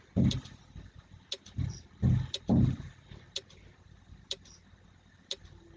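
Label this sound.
clock tick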